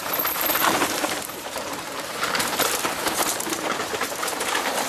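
Mountain bike tyres crackling and crunching over dry dirt, fallen leaves and twigs as riders come down a steep trail past the spot, a dense run of small clicks and rustles.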